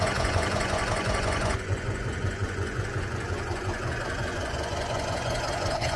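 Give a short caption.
Motor-driven meat grinder running steadily as its auger forces soft banana through the cutting plate.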